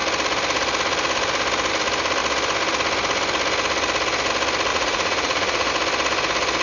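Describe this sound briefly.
Multi-needle embroidery machine stitching lettering onto a knitted beanie hat, running at a fast, steady stitch rate.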